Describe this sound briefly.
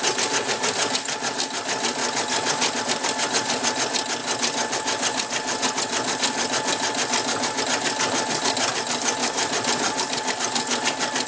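Brother NV2600 embroidery machine stitching at a fast, even rate.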